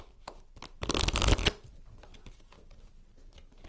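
A deck of tarot cards being handled and spread out on a cloth-covered table. There is a louder rush of cards about a second in, then many light flicks and clicks of cards.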